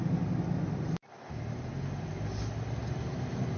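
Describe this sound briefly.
Steady low hum of a car's engine and tyres on a wet road, heard from inside the cabin.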